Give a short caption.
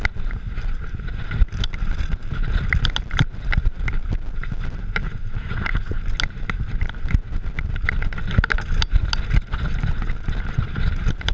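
Mountain bike descending fast on a dirt singletrack, heard from a body-mounted action camera: a steady low rumble of wind and tyres, with a constant clatter of rattles and knocks as the bike runs over roots and rough ground.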